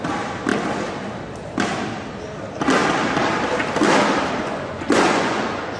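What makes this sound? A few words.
crowd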